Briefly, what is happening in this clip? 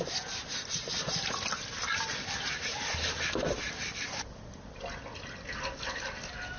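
Quick, rasping scrubbing and scraping strokes on the singed hide of a cow's head, cleaning it, with three sharp knocks along the way.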